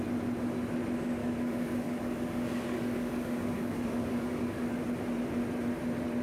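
Blowroom machinery in a cotton spinning mill running, a loud steady hum with a constant mechanical noise under it. Near the end a brief rush of hissing lasts under a second.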